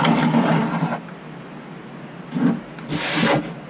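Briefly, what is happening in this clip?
Plastic Duplo toy truck handled and rolled across a hard tabletop: a few short rubbing and scraping bursts.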